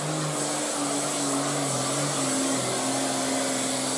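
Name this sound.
tractor engine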